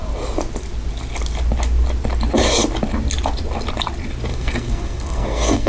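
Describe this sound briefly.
Close-miked eating: biting into and chewing soft, broth-soaked fried tofu pouches stuffed with mochi.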